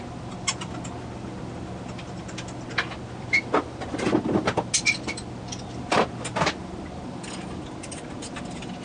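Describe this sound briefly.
Irregular metal clicks and clinks of a ratchet and socket extension working the spark plugs in a car's engine bay.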